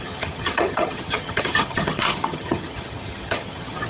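Light, irregular clicks and taps of aluminum door-frame header pieces knocking against the wall and each other as they are pushed up into place in a doorway opening.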